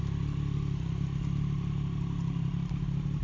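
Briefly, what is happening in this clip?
A 2018 Triumph Street Triple 765 RS's 765 cc inline three-cylinder engine idling steadily through an SC Project titanium exhaust, with no revving.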